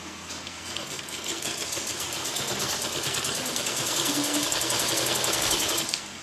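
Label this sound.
sewing machine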